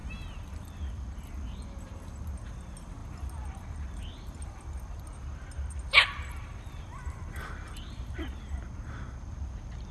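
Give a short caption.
Dogs playing.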